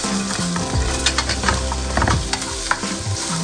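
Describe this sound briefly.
Sliced fried potatoes and onion sizzling in a nonstick frying pan while being stirred and turned with a spatula. Steady sizzle throughout, with many quick scrapes and taps of the spatula against the pan.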